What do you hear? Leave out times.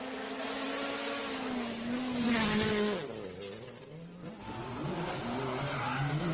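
Rally car engines at full throttle, revving up and falling back through gear changes.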